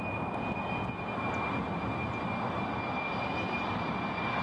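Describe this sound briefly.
Boeing X-32 jet engine running: loud steady jet noise with a high whine that slowly falls in pitch.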